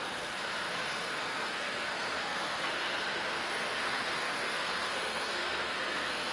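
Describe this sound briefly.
Jet noise from a Boeing 737-700's CFM56 engines on final approach to landing.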